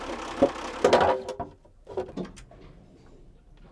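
Boat's diesel engine running, with a loud clatter about a second in, then the running noise cuts off suddenly. Scattered light clicks and clinks of hands and tools on the engine's injector lines follow.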